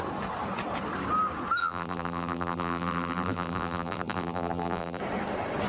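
Miniature live-steam locomotive and its riding cars running along a garden railway, a steady rolling and running noise. Two short high tones sound about one and a half seconds in.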